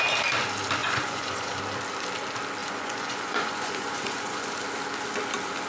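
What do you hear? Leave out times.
Chopped onion, steamed soft, sizzling steadily in oil in a stainless steel kadhai as it is stirred with a spatula.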